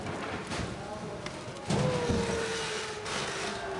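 Many people talking at once over the rustle and clatter of food items and bags being handled at plastic bins on a packing line. About two seconds in, a long steady tone starts and slowly falls in pitch until near the end.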